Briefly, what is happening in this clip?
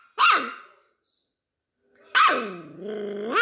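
A small puppy's bossy little barks.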